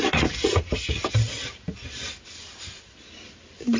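Cardboard storage boxes scraping and rubbing against each other as they are slid out and moved, in a run of short scrapes over the first two seconds, fainter after.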